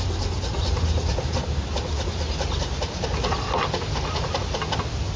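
Chef's knife chopping fresh mint leaves on a wooden cutting board: a run of faint, quick taps of the blade on the wood.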